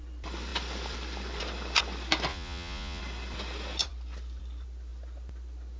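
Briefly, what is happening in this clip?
Kitchen sounds in short separate stretches: rice-flour batter being stirred with chopsticks and poured into an aluminium pan, with liquid sounds. Sharp taps and clicks run through it.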